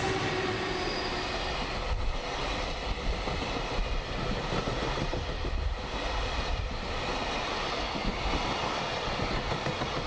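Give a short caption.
Electric freight train passing through the station: a low rumble first.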